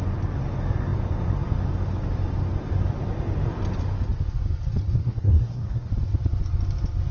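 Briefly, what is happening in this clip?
The four PS-90A turbofans of an Ilyushin Il-76TD-90VD cargo jet running at low taxi power: a steady low rumble.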